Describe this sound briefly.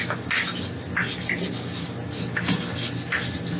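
Chalk writing on a chalkboard: a string of short strokes and taps at irregular intervals.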